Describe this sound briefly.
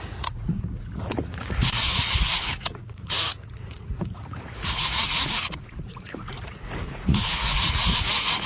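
Conventional fishing reel cranked in short spells while fighting a fish.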